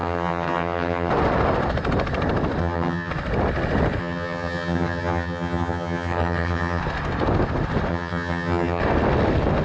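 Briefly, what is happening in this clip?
Robinson light helicopter hovering and taxiing low over the ground, its rotor and piston engine running steadily.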